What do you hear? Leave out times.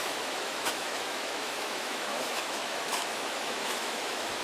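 Waterfall running: a steady, even rush of falling water, with a few brief ticks or splashes now and then.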